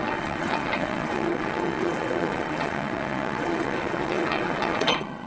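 Lathe turning slowly while winding spring wire onto a quarter-inch mandrel through a Hemingway spring winder, forming a valve spring. It starts at once and stops suddenly about four and a half seconds in.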